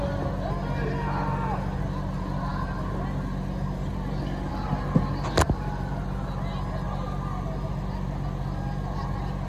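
Steady low hum of a vehicle engine idling, most likely the parked ambulance, with faint background voices. About five seconds in comes a sharp click, the loudest sound, with a smaller one just before it.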